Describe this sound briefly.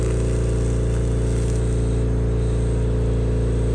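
Steady low machine hum, made of several level tones.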